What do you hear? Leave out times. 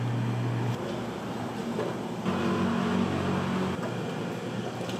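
Steady rumbling background noise of a street food stall.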